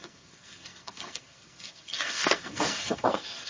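Paper and cardstock handled, rustling and crinkling in a quick run of crackles from about one and a half seconds in.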